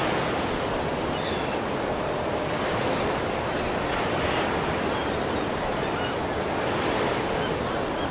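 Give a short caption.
Ocean surf.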